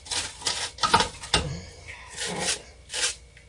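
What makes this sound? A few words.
strainer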